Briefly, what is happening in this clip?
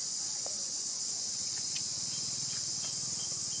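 Steady, high-pitched drone of an insect chorus, unbroken throughout, with a few faint ticks.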